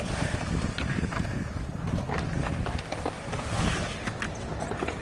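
Skateboard wheels rolling on concrete skatepark transitions, a steady low rumble, with several sharp clacks of the board and trucks striking the coping and ground, the loudest near the end.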